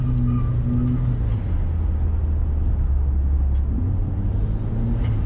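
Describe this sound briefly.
Subaru WRX's turbocharged flat-four engine, with its CVT, heard from inside the cabin as the car pulls away and is driven hard around a track.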